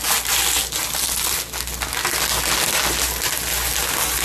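Plastic packet of dried seasoned laver crinkling and crackling as a metal spoon is pressed hard and rubbed along its fold, creasing the dry sheets inside so they break cleanly.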